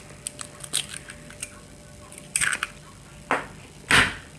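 Eggs being cracked into a glazed earthenware dish: a few soft clicks and shell crackles, then one sharp tap about four seconds in as the next egg is struck.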